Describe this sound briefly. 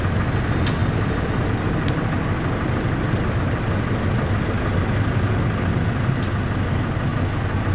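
Air-cooled Deutz F4L912 four-cylinder diesel of an Otokar M-2000 minibus, heard from inside the cabin while driving, very noisy.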